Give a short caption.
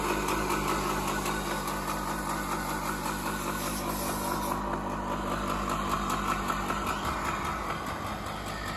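Yamaha Tri-Z 250's two-stroke single-cylinder engine idling steadily.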